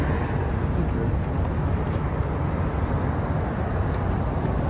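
Steady low rumble of outdoor street noise, with no distinct events.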